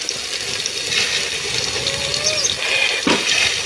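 Wood fire burning under a clay cooking pot, crackling faintly, with one sharp crack about three seconds in.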